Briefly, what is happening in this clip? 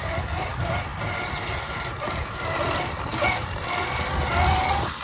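Radio-controlled scale crawler driving slowly over creek rocks: a faint whine from its electric motor and gears that rises and falls with the throttle, over a low rumble and light rattling of tyres on stone.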